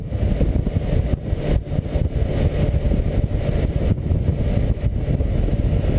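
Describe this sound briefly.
Wind buffeting a motorcycle tank-mounted GoPro's microphone as a loud, steady low rumble, with the BMW K1600GTL's inline-six engine running steadily under it while riding.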